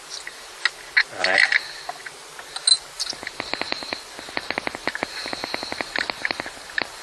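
Socket ratchet clicking in quick, uneven runs as a carburetor mounting screw is turned out from underneath. Before it there are scattered metallic clicks and taps, a brief scrape and one louder click.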